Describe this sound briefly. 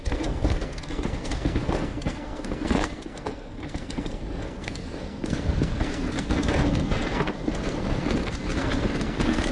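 Mountain bike, a Santa Cruz Nomad, descending a rocky trail: constant rumble of wind and tyres on dirt, with frequent clattering knocks as the bike rattles over rocks and roots.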